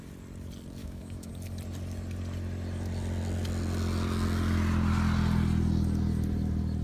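A motor vehicle's engine passing by, a low hum that grows louder to a peak around the middle and then fades away. There is faint scraping of hands digging in wet soil.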